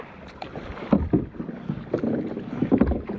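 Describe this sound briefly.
Double-bladed kayak paddle dipping and splashing on alternate sides of a sit-on-top kayak in irregular strokes.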